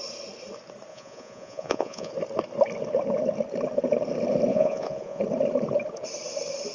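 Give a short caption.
Scuba regulator breathing underwater.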